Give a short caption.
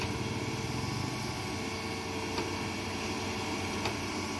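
Hitachi amphibious excavator's diesel engine running steadily as the machine crawls on its pontoon tracks.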